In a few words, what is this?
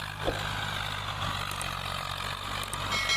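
tractor engine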